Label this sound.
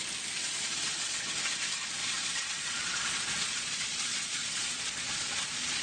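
falling scrap metal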